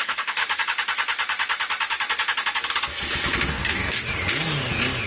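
Honda CBR600 inline-four motorcycle engine cranking on the electric starter with fast, even pulses. About two and a half seconds in it catches and runs unevenly for a few seconds, revs rising and falling, with a few sharp cracks, then stalls. It is running on its own fuel.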